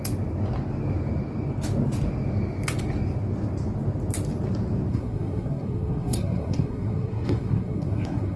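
Green chili peppers being cut: irregular sharp clicks, roughly one a second, some with a faint short ring, over a steady low hum.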